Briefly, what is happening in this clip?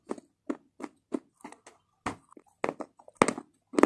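Loud close-up crunching and chewing of chalk pieces dipped in wet clay: runs of sharp bites and crunches with short lulls between mouthfuls.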